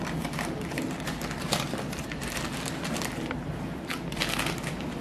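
Baking paper crinkling with irregular crackles as a thin sheet of chocolate sponge is rolled up in it.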